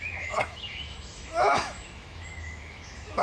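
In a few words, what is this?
birds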